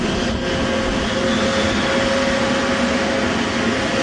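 A motor running steadily with a constant hum.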